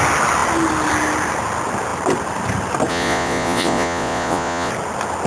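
Steady hiss with a few sharp clicks, the loudest about two and three and a half seconds in, as the camera is handled around a stationary scooter whose engine is not yet running.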